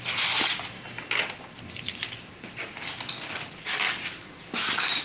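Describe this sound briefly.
Handling noise: a handful of short rustles and clicks as a sheet of paper and the camera are moved about.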